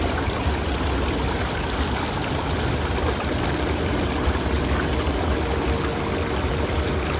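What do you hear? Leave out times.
Shallow creek flowing over rocks: a steady rush of water, with a low rumble underneath.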